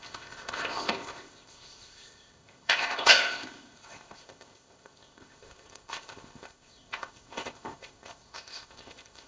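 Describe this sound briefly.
Cardboard boxes and plastic bags of IKEA SKÅDIS pegboard accessories being handled and unpacked.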